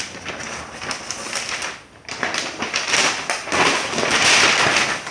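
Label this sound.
newspaper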